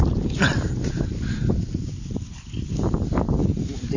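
Low, uneven rumble of wind buffeting a phone microphone, mixed with rustling and handling knocks as the phone is carried through grass.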